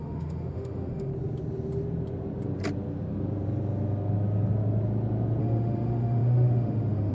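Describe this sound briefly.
Car engine and road noise heard from inside the cabin as the car accelerates.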